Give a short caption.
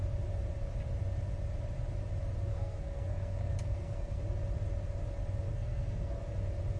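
Steady low rumble of a moving passenger train heard from inside the coach.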